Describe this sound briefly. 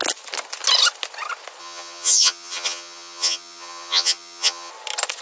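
Irregular sharp clicks and knocks of lumber and tools being handled as a wooden frame is screwed together, with short wavering whines from a cordless drill.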